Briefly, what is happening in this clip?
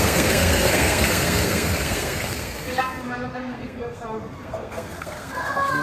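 Fountain jet splashing into its pool.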